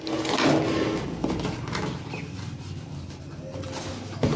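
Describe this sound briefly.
Fingers picking at packing tape and tearing open the flap of a cardboard parcel box: scattered scratching and rustling with a few sharp clicks.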